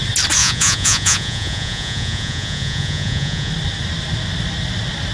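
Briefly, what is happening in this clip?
Steady drone of insects.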